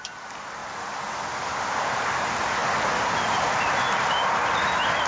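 The last piano note dies away, then a steady outdoor background hiss fades in and grows louder, with a few faint bird chirps in the middle.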